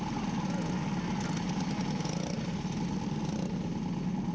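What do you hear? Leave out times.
Cadet wing kart engine idling steadily, close to the microphone, with no revving.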